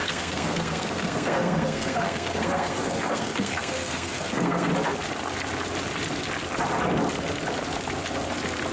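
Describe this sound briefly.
Komatsu PC230-11 hydraulic excavator working.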